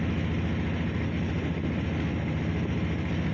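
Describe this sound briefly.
Wooden boat's engine running steadily under way, a loud low drone with rapid even pulsing.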